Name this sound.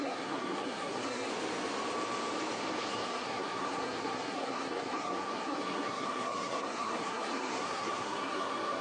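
factory machinery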